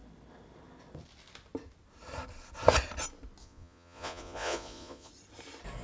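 Chef's knife slicing through a cured chorizo sausage on a wooden cutting board: several separate cuts with the blade scraping across the board, the loudest about halfway through.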